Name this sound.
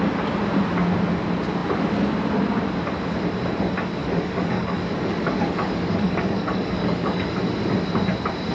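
train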